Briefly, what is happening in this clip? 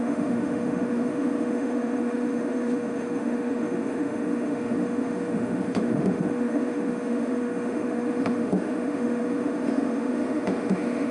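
Chinese-made diesel air heater of the Webasto type starting up: a steady hum from its blower running, with a few faint clicks scattered through.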